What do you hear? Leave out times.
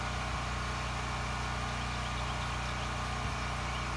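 Steady machine hum that does not change in level or pitch.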